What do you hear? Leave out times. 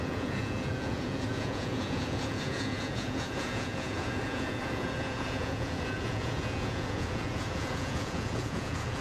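Double-stack container well cars rolling steadily past, their steel wheels running on the rails with a constant loud rumble and faint high squealing tones.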